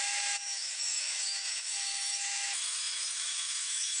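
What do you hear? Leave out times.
Table saw ripping a 45-degree bevel along a wooden board fed through an angled jig: a loud, steady cutting noise with a high whine.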